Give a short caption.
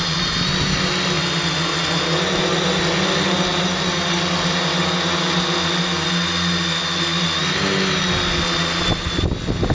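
Multirotor drone's electric motors and propellers buzzing steadily in flight, heard from on board the craft, the pitch shifting briefly a few times with throttle changes. Gusts of wind rumble across the microphone in patches.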